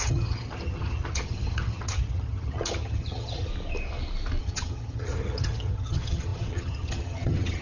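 Eating sounds: irregular wet clicks and squelches as rice and pork gravy are mixed by hand and chewed, with one sharper click near the end.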